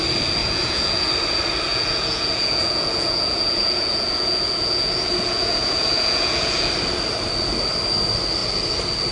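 Boeing 787-9 airliner taxiing, its jet engines at idle giving a steady high whine over a broad, even rumble.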